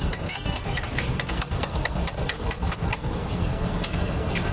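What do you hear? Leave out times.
Metal spoon clicking rapidly against a steel bowl as egg mixture is beaten, over a steady low rumble.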